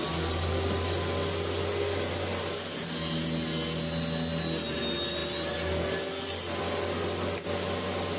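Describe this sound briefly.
Table saw running and cutting plywood on a crosscut sled, its steady motor hum overlaid by a harsher cutting noise that swells in three stretches as the blade passes through the wood.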